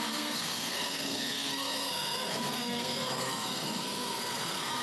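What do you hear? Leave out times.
Corded power tool cutting through the flatbed's metal rail in two runs.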